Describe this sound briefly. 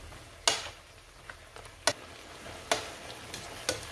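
Chicken and pumpkin sizzling in a frying pan.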